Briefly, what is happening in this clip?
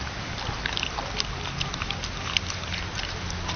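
A dog lapping water from a stainless steel bowl: quick, irregular wet laps and small splashes.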